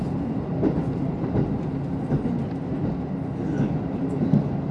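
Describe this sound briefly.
A KiHa 54 diesel railcar running at speed, heard from inside the car: a steady low drone of engine and running gear, with scattered clicks of the wheels over the rails.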